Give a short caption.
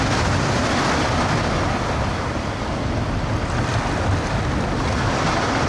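Small waves washing onto a pebble shore.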